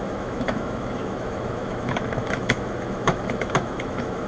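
Plastic pieces of an older-model Rubik's Cube clicking and tapping together as they are fitted into the partly reassembled cube: scattered sharp clicks, most of them between about two and four seconds in, over a steady hiss.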